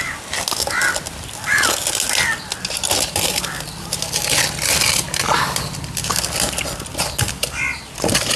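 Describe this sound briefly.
Scattered sharp clicks and soft handling noises of a chicken carcass being cut and skinned by hand, with short high calls now and then.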